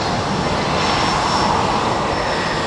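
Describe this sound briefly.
Jet aircraft engines passing close by, their whine falling in pitch as the plane goes past.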